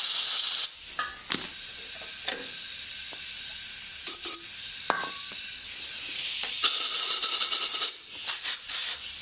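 Compressed air from a pistol-grip blow gun and carburetor-cleaner spray hissing into a Tecumseh snowblower carburetor to clear its jets. There are two louder bursts, one at the start lasting under a second and one about two-thirds of the way through, with a softer hiss and a few small clicks between them.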